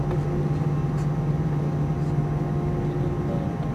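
Airbus A320-200 engines and airframe as heard inside the passenger cabin: a steady low hum with several constant whining tones on top, holding level without spooling up.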